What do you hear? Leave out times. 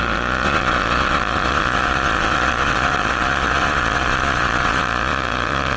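Paramotor engine running steadily at cruise throttle behind the pilot, with wind rushing past.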